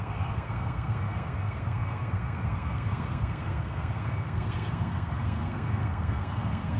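ATR 72 twin-turboprop airliner on landing approach: a steady low drone from its engines and propellers.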